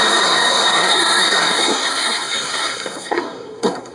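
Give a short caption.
A cheap electric hand drill runs at moderate speed, drilling a 1/8-inch pilot hole through stainless steel flat bar.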